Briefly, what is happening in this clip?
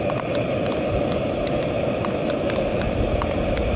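Small backpacking gas stove burner running with a steady rushing hiss under a pot of soup. Light clicks of a metal spoon scraping rice out of a plastic bowl are scattered over it.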